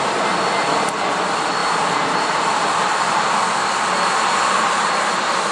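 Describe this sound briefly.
Boeing 787-8 Dreamliner's jet engines running as it taxis.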